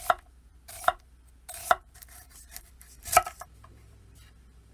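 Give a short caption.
Chef's knife slicing vegetables on an end-grain wooden cutting board.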